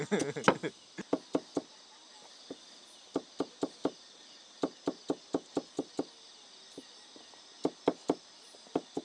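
Spices being chopped with a knife on a cutting board: sharp knocks in short runs of a few strokes, about two to three a second, with pauses between runs. Crickets chirp steadily in the background.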